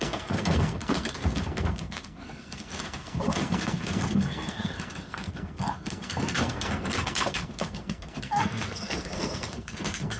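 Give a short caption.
Pet chihuahuas in wire crates, with irregular clicking, rattling and rustling as the crates are tended.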